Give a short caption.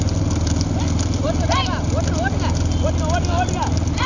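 A pack of motorcycles running steadily at low speed.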